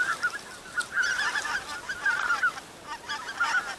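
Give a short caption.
A flock of greater white-fronted geese calling in flight: many short, high calls overlapping one another, fairly faint.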